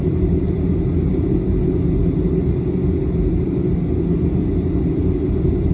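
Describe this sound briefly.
Cabin noise inside a jet airliner taxiing: a steady low rumble of the engines at taxi power and the wheels rolling on the taxiway, with a faint steady high tone above it.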